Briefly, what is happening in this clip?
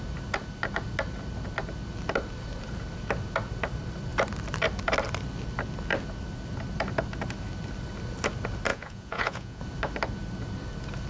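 Small flathead screwdriver tightening a screw in a retaining clip on a metal sectional picture frame: faint, irregular metallic clicks and ticks as the blade turns in the slot.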